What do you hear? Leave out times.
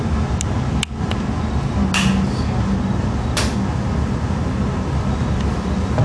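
Steady low background hum with a few scattered sharp clicks.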